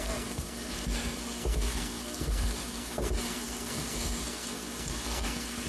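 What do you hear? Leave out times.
An egg, vegetable and shredded-cheese scramble sizzling in a skillet while a wooden spoon stirs it, with irregular knocks and scrapes of the spoon against the pan.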